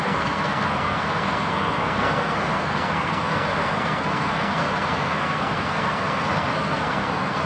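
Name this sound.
freight train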